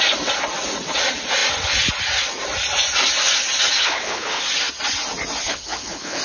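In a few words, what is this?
air blowgun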